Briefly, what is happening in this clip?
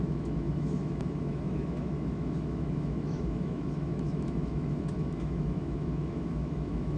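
Cabin noise of a Boeing 737-700 taxiing: the steady rumble of its CFM56 jet engines at low thrust, with a thin steady whine above it.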